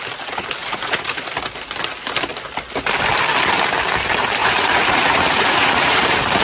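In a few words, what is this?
rain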